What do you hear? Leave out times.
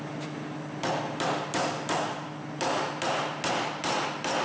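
Hammer tapping a new seal into a Ford 4R55E automatic transmission.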